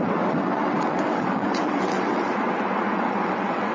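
Steady rushing background noise, with a few faint clicks between about one and two seconds in.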